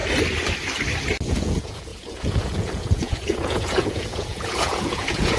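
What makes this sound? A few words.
water splashing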